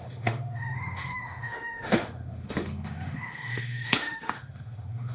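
A rooster crowing twice in long drawn-out calls, over sharp knocks and clicks from a cardboard box being handled and cut open with scissors.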